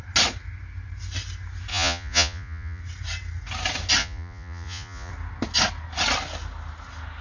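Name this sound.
wood knocks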